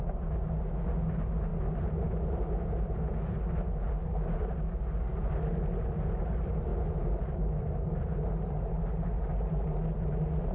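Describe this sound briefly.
Steady wind rush buffeting a handlebar camera's microphone during a fast road-bike descent, mixed with tyre noise on the asphalt; a loud, even, low-pitched rumble with no breaks.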